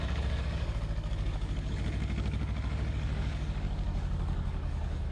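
Same tractor's engine running steadily with an even, pulsing note as it pulls a trailer loaded with gravel. The sound changes abruptly to a different engine note near the end.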